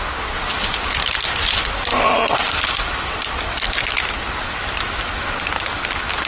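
Aluminium leg frames and plastic joints of a folding camping cot clicking and clattering lightly as they are handled and gathered together, in a string of short, irregular clacks.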